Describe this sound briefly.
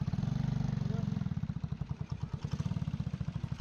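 An engine running steadily with a fast, even pulsing.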